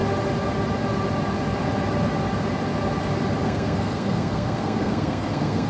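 Exhibit soundtrack playing over loudspeakers: a steady rumbling drone with a few faint held tones above it.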